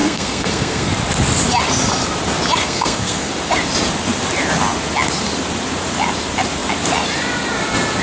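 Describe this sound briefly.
Steady outdoor background hiss with scattered faint clicks and a few brief high chirps, and a voice heard faintly now and then.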